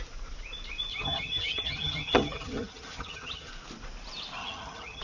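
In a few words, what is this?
bird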